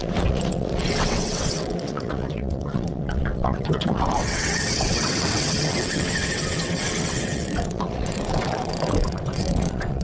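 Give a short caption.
Small spinning reel working on light bream tackle: its gears and ratchet clicking continuously with a rough, grinding texture.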